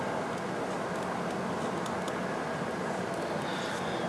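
Steady low background hiss and hum of a room, with a few faint light scratches of a pen on paper.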